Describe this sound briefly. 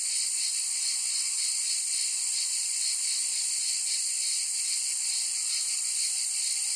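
A dense chorus of insects: a steady, shrill, high-pitched buzz with fast pulsing.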